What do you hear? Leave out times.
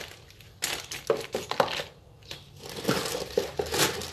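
Plastic wrapping and paper crinkling and rustling as the parts of a garage door opener kit are handled, broken by a few sharper knocks of metal parts.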